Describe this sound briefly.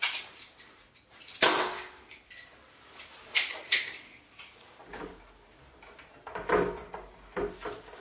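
Irregular knocks and clatters of objects being handled and set down.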